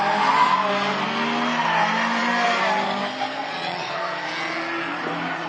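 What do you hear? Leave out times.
Several rear-wheel-drive cars, Ford Escorts among them, revving hard and drifting around a tight circuit, engines rising and falling in pitch as they go on and off the throttle, with tyres squealing through the bends.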